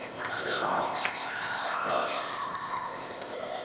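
Several distant voices calling and shouting over one another on a cricket field, high and gliding in pitch, strongest in the first three seconds.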